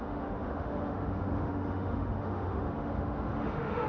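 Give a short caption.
125 cc motorcycle engine accelerating.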